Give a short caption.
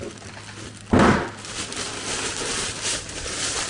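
Cardboard box and packaging being handled: a series of separate knocks and rustles from the box flaps and inserts.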